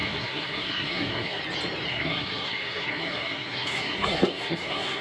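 Train running over a snow-covered track: a steady rushing noise with a high, wavering squeal over it, and a single sharp knock near four and a half seconds in.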